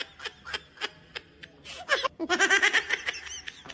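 High-pitched laughter in quick repeated bursts, several a second. It is quieter at first and grows louder again about two seconds in.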